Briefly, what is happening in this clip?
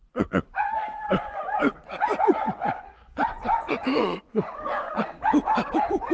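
A man's voice making wordless exclamations and laugh-like noises: short bursts that fall in pitch.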